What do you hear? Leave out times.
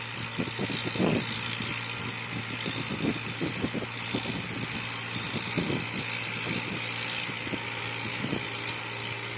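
1985 International tractor's engine running steadily under load while it pulls a rotary tiller through the soil, with irregular thumps over the engine hum.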